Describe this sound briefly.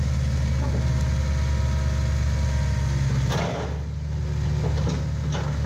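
A John Deere 6675 skid-steer loader's diesel engine runs loud and steady.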